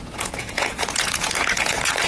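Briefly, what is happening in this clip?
Clear plastic packet crinkling and rustling in the hands as small wooden veneer shapes are taken out of it.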